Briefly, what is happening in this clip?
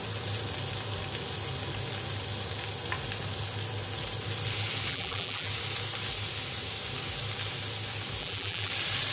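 Sliced onions frying in hot oil in a nonstick pan, with a steady sizzle as they are stirred with a wooden spatula.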